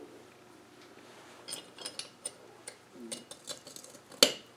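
Small metal parts of a steering box clicking and tapping as they are handled and fitted into the housing: a run of light ticks from about one and a half seconds in, then one sharp metallic knock near the end.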